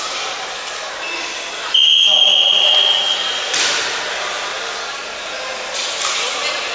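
Referee's whistle: one long steady high blast about one and a half seconds in, lasting about a second and a half, over a murmur of voices in the gym.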